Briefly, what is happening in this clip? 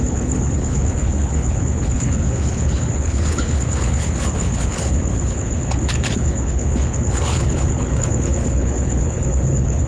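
Crickets trilling steadily in one high-pitched tone, over a low background rumble. Scattered short crinkles and clicks come from the plastic trash bag and the plastic-wrapped tank being handled.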